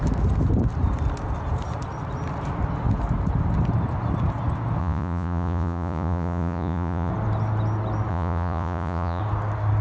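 Horse's hoofbeats as it canters over a sand arena, with a loud thud about half a second in. A steady low hum joins in about halfway through.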